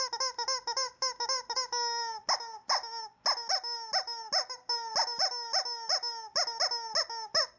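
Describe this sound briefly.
Yellow rubber screaming-chicken toy squeezed again and again.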